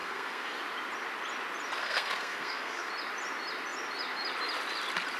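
A small songbird singing a run of short, high chirps over a steady outdoor hiss, with two soft knocks about one and a half and four and a half seconds in.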